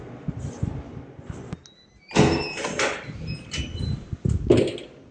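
A string of knocks and thuds, the loudest about two and two and a half seconds in, with a few short high squeaks among them.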